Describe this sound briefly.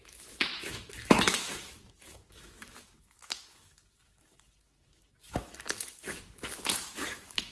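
Hands squeezing, stretching and folding a large batch of slime mixed with floam beads and clay, giving irregular bursts of crackling and squishing with short pauses between handlings.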